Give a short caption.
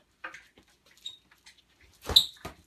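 Short taps and scuffs of feet and a soccer ball on a wooden floor, with a few brief high squeaks, likely sneakers on the boards.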